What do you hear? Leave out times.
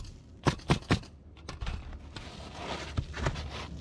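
Roofing work noise.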